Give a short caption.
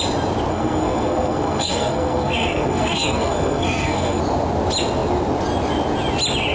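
Birds calling at dawn.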